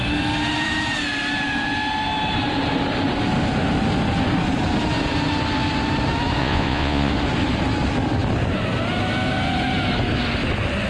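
FPV quadcopter's brushless motors and propellers whining in flight, their pitch rising and falling again and again with the throttle, over a steady rushing noise.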